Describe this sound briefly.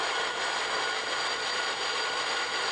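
Metal fidget spinners whirring steadily on their bearings as they spin on a wooden desk, the spinning vibrating against the wood, with thin steady high tones.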